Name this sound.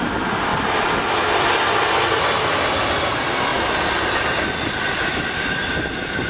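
freight train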